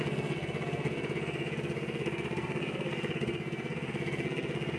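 Boat engine running steadily, a fast, even chugging.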